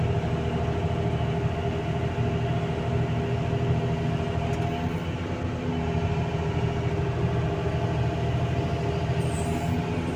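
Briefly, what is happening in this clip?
Excavator's diesel engine running steadily under load while the bucket digs and swings.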